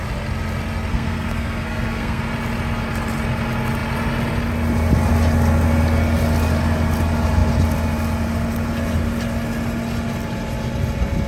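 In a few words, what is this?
tractor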